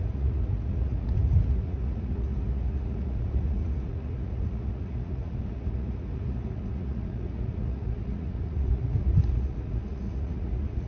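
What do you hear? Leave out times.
Car road noise and engine hum heard from inside the cabin while driving at a steady speed.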